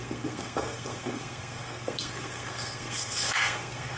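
Wood glue squeezed from a plastic bottle onto paper: faint small squishes and ticks. About three and a half seconds in, a brief paper swish as the glued sheet is lifted.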